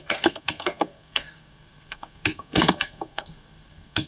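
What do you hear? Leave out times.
Irregular clicking from a wired computer mouse and a mechanical keyboard: single clicks and quick runs.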